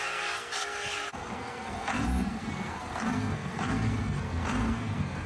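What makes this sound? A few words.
truck engine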